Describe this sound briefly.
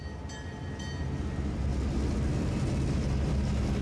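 A diesel freight locomotive's air horn sounds for a grade crossing: a long blast, a short one.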